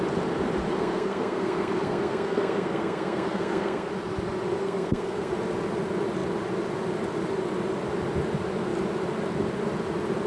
sound of the bees entering a bee hive.. recorded during the annual spring cleaning of the hives
California, United States of America